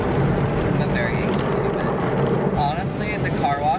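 Loud, steady drone of car wash vacuum motors running, with a voice over it from about three seconds in.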